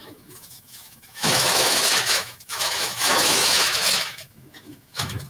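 Sheets of parchment paper being handled, rustling in two long stretches starting about a second in.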